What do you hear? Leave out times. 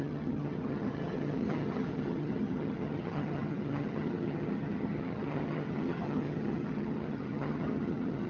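R68 subway train pulling out of the station.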